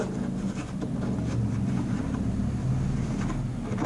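Plastic screw cap being twisted off a plastic jerrycan: light scraping and small clicks from the threads, with one louder click about four seconds in as the cap comes free. A steady low hum runs underneath.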